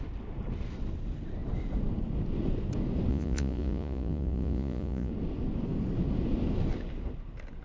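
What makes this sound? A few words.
wind noise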